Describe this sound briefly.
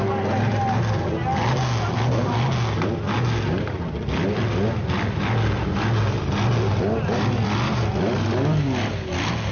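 Small four-cylinder Fiat 147 drag cars revving repeatedly at the line.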